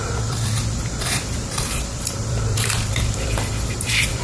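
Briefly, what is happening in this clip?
Pocket knife blade whittling an Eastern White Pine block.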